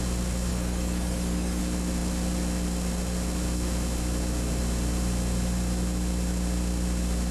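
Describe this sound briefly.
Steady low electrical hum with an even hiss over it and no sound from the game itself.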